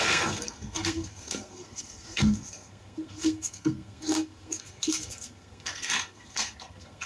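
Handling noises as parts are fitted to a jet pump's body: scattered clicks and rustles, with a dull knock about two seconds in.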